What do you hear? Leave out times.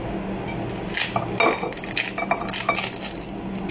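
Pomegranate being pulled apart by hand.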